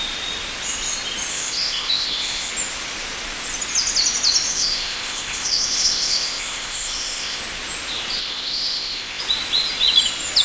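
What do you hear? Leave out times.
Small birds chirping and twittering, many short high calls and quick trills overlapping irregularly, over a faint steady hiss of outdoor background noise.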